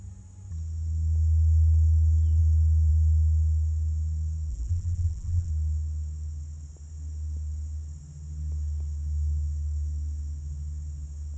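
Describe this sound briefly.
Steady, high-pitched chorus of forest insects, over a low rumble that is the loudest part.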